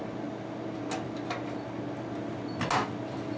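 A hard drive being slid into the metal drive bay of a steel PC tower case: two faint clicks just after a second in, then one sharp metallic click near three seconds as the drive knocks against the bay.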